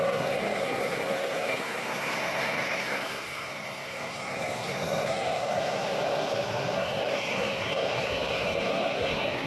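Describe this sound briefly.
Homemade turbojet engine built around a turbocharger, running: a steady rushing roar with a turbine whine that rises and falls.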